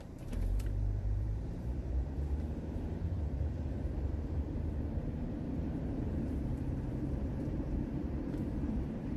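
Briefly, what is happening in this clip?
A car driving with a steady low rumble of road and engine noise.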